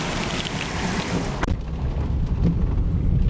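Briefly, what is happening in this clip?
Floodwater rushing and splashing around a car as it drives through about a foot of water.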